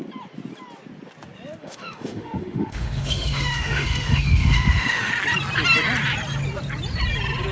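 A flock of gulls calling over water: scattered calls at first, then many overlapping calls from about two and a half seconds in, over a low rumble.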